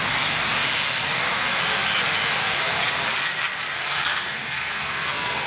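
Several motocross motorcycle engines running hard together as a pack of riders races by, a steady, dense buzz that rises and falls slightly without letting up.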